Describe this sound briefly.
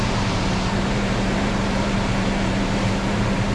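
Propane-powered Hyster forklift engine running steadily while its backup alarm beeps in spells.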